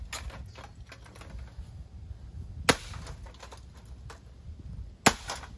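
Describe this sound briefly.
Sledgehammer blows smashing a Harbor Breeze ceiling fan's motor housing.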